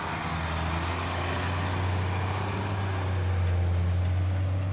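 Fire truck's diesel engine running as the truck drives past on a gravel road and pulls away, a steady low drone under tyre noise that is loudest a little before four seconds in.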